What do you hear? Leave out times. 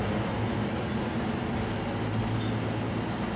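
Mercedes-Benz Citaro C2 city bus standing with its rear engine idling: a steady low engine hum.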